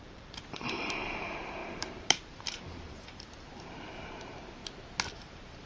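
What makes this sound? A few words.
plastic toy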